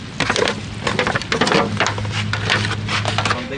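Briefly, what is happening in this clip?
Chunks of raw fish tipped from a foil tray into a hot pan of vegetables on a charcoal grill, landing in a dense run of crackles and clatters as they start to sizzle.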